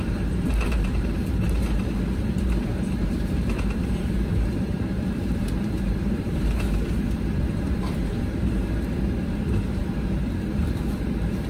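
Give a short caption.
Steady low rumble inside the cabin of a Boeing 737-800 taxiing: its CFM56-7B engines at low taxi power and the wheels rolling over the taxiway.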